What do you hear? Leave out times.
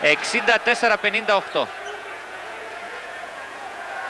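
Steady crowd noise in an indoor basketball arena, with a basketball being dribbled on the hardwood court.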